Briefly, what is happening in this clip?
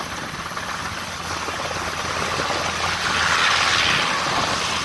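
Helicopter running and lifting off, its rotor and turbine making a steady drone with a faint high whine.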